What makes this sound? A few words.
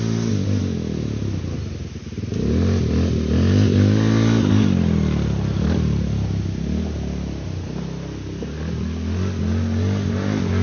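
quad engine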